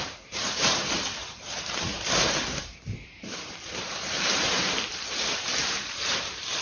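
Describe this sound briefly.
Clear plastic clothing bags crinkling and rustling as they are handled and a garment is pulled out, loud and uneven, coming and going.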